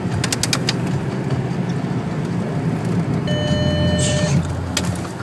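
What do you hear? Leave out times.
Car engine running as the car drives and slides on snow, heard from inside the cabin.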